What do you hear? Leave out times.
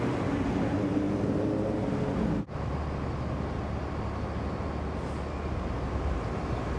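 Busy city avenue traffic: cars, buses and trucks running and passing in a steady rumble.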